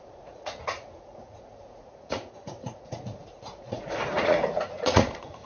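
Handling noises on a tabletop: a few scattered sharp clicks, then rustling from about four seconds in, with a sharp knock just after five seconds.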